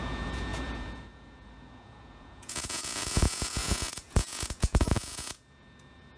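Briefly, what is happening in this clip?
Wire-feed welder tack-welding a steel door frame.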